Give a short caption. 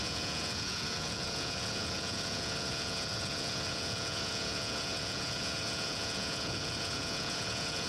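Small engine of a motorized bicycle running steadily under way.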